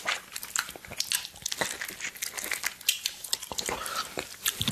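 Close-miked wet mouth sounds: biting and sucking on a juicy orange slice, then a tongue licking a glass plate, with many small wet clicks and smacks. A brief low hum comes from the mouth near the end.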